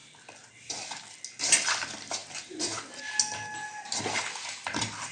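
A hand mixing spice-coated rohu fish pieces in a metal bowl: soft, wet squelching and rustling, with light knocks of the fish against the side of the bowl.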